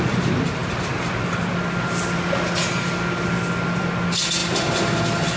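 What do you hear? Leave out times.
Automatic fence-panel wire mesh bending machine running: a steady mechanical hum with a thin, steady high tone. A few sharp metallic clanks break through.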